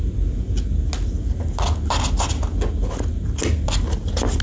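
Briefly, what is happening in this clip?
Tabby cat pawing and rummaging among cardboard and paper pieces in a cardboard box.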